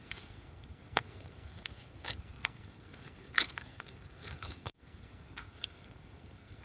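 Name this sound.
skewering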